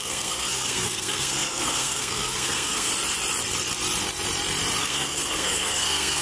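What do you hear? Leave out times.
Backpack brush cutter's small engine running at high speed, its nylon trimmer line whipping through and cutting grass.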